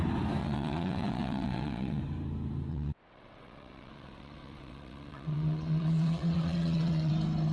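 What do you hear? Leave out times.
Unimog truck engine revving up and falling back in repeated surges, working under load to tow a stuck 7-ton Unimog out of deep sand.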